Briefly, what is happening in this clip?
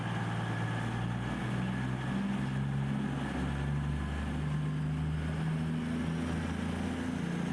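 A train running close by, with a loud, steady deep drone whose low tones step up and down.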